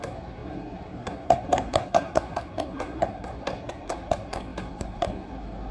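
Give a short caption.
A hand beating thick besan (gram-flour) pakora batter in a clay pot.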